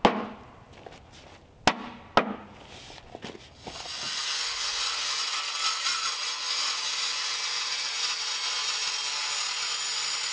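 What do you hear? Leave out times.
DeWalt cordless angle grinder with a cut-off wheel slicing through black steel stovepipe.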